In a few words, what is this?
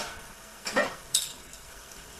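dishes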